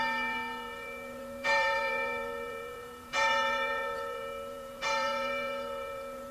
Portesham, Dorset, UK - church door and bells
opening of gate, church door and bells ringing
19 October 2013, 11:00